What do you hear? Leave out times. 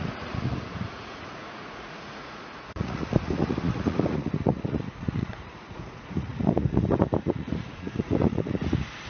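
Outdoor wind buffeting the camera microphone.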